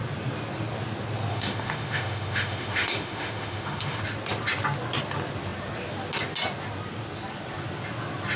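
A ladle knocking and clinking against the side of a cooking pot while broth with vegetables is stirred: scattered knocks, the loudest a quick pair about six seconds in, over a low steady hum.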